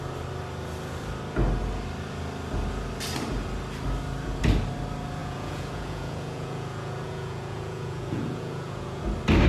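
Wooden wardrobe door being opened and handled: a few short knocks and clacks, then a loud sharp knock near the end, over a steady low hum.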